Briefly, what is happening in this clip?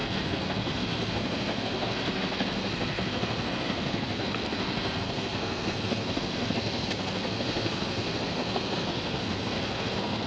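Freight train running along the line, heard from aboard one of its cars: a steady, loud rumble and rattle of the wheels on the rails.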